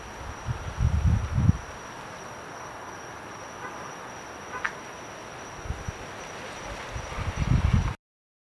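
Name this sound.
ambient noise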